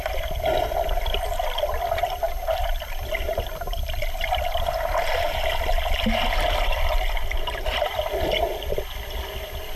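Underwater ambience picked up by a submerged GoPro in its housing: a steady, muffled rush of water with a low rumble and scattered faint clicks and crackles.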